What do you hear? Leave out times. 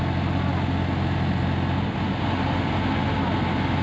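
A self-loading concrete mixer's diesel engine running steadily, with a dense mechanical rush over its note.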